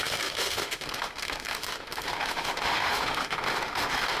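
Thin plastic bag crinkling as a batch of small clear plastic storage boxes is tipped out of it, with the little boxes clicking and clattering against each other. The crackling is steady and grows louder from about three seconds in.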